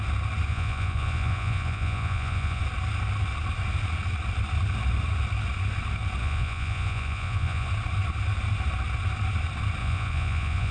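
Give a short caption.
Motorcycle engine running steadily while cruising along a highway, heard from the bike with steady wind noise over the microphone.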